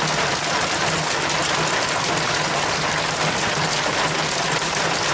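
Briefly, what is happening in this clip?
Steady rain, with water running off the roof and dripping.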